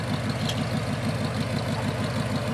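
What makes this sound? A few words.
car exhaust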